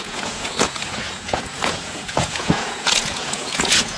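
Footsteps on a dirt and stone trail, with sharp, irregular knocks and clicks about twice a second, from a mountain biker on foot pushing the bike up a steep stepped path.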